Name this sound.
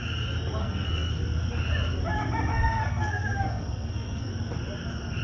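rooster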